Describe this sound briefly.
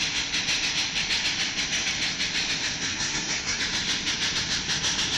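Approach of No. 734, a 2-8-0 steam locomotive.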